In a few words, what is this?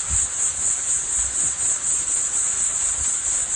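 footsteps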